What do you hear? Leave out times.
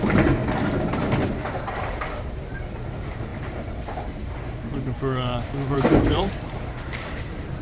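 Candlepin bowling alley with quiet background voices.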